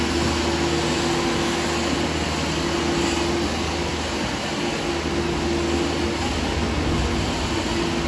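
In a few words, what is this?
loader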